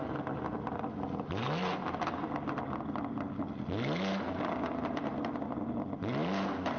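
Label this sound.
car exhaust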